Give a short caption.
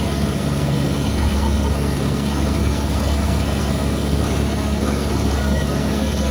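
Cessna 172S's four-cylinder Lycoming engine and propeller droning steadily in cruise flight, heard from inside the cabin.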